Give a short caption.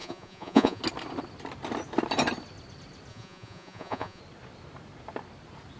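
Knocks, thuds and clanks from the sheet-metal drum housing of a stopped rice threshing machine as it is handled and climbed on, coming in scattered clusters with quiet gaps between them.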